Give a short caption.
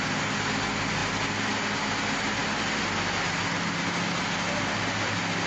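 Olive oil mill machinery running: a loud, steady mechanical noise with a low hum.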